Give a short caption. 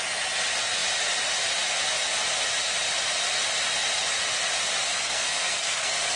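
Handheld hair dryer running steadily: a constant airy rush with a faint high whine.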